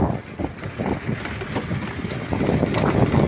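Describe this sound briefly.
Wind buffeting the microphone at the window of a moving vehicle, over the vehicle's running rumble.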